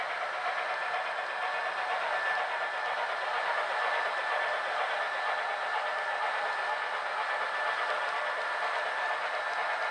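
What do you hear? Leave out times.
Model train running on the layout: a steady rushing noise with a thin, steady high whine through it.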